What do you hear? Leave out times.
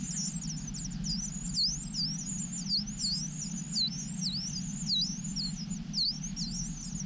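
Large niltava nestlings begging at the nest.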